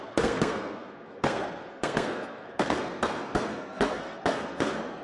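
Fireworks going off: an irregular run of sharp bangs, about two or three a second, each fading out quickly.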